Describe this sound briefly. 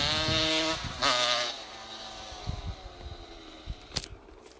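Husqvarna CR 125's 125 cc two-stroke single, on a DOMA Racing exhaust, accelerating hard through the gears. There are three rising pulls with brief drops at the shifts.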